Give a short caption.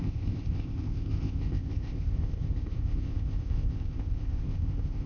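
Chevrolet C7 Corvette Z06's supercharged LT4 V8, freshly fitted with a BTR Stage 2 camshaft, idling with the lumpy, uneven 'chop' of a big cam, heard from inside the cabin.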